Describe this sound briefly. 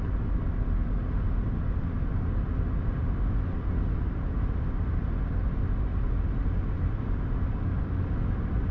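A car driving on a road: a steady low rumble of engine and tyre noise.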